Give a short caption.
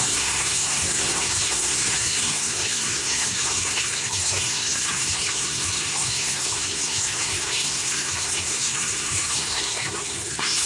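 Water running steadily into a tank, a continuous splashing hiss.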